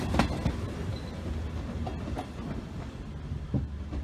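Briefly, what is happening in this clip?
Avanti West Coast Class 390 Pendolino electric train running past, with a steady low electrical hum and wheels clicking over the rail joints.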